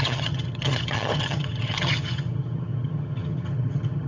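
Plastic trading-card pack wrapper crinkling as it is pulled open by hand for about two and a half seconds, over a steady low hum.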